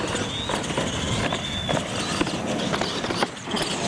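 Radio-controlled monster trucks racing: their motors whine up and down in pitch as the drivers work the throttle, with several sharp clatters as the trucks hit ramps and land on concrete.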